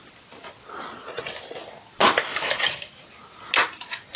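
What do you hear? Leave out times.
A plastic DVD case being handled and opened, with the disc taken off its centre hub.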